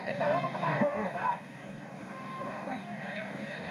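A man's voice calling out loudly for about the first second and a half, then a quieter steady background of crowd noise.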